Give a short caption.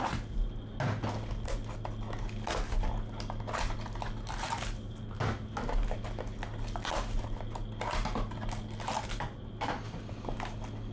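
Clear cellophane wrap being torn and crinkled off boxed Panini Spectra football card packs: a run of irregular sharp crackles and rips.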